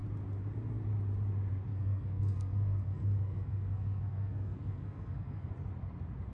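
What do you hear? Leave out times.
A car engine running close by.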